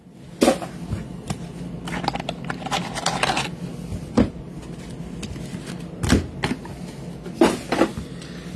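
Hands handling a cardboard trading-card box, the cards and rigid plastic card holders: soft rustling and scraping, with several sharp clicks and taps.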